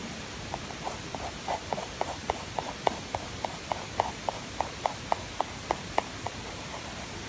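Soft 8B Koh-i-Noor graphite pencil shading on drawing paper: faint, short, even strokes about three or four a second, starting about half a second in and stopping near the end.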